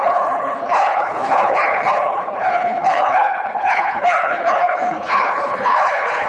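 Dog barking repeatedly and excitedly, about two barks a second with no pause.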